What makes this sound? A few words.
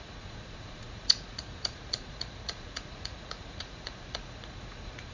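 clicking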